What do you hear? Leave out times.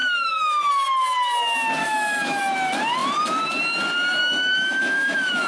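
Police pickup truck's siren in wail mode.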